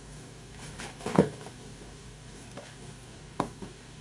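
A kitten pouncing and playing on a carpeted floor with a feather wand toy: a soft thump a little under one and a half seconds in, with light taps and rustles before and after it.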